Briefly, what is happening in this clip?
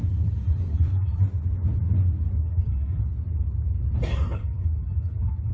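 Sapporo city tram running between stops, heard from inside the car: a steady low rumble from the running gear, with frequent clicks of the wheels over the rails.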